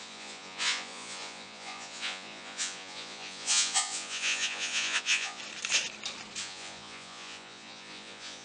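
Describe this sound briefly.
Small hailstones falling and striking hard surfaces, a scatter of irregular sharp clicks and taps, thicker in a couple of flurries, over a steady hiss of falling precipitation.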